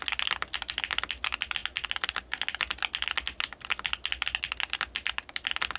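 Fast two-handed typing on a CIDOO QK61 60% mechanical keyboard with a plastic case, gasket mount and stock switches: a dense, irregular run of keystrokes that sound thocky and poppy. Its plate-mounted stabilizers, not yet tuned or relubed, add a very minimal rattle.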